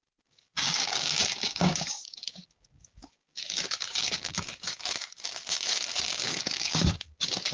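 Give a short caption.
Plastic packaging being unpacked by hand: crinkling and tearing in irregular bursts, mixed with sharp clicks and knocks of items handled on cardboard.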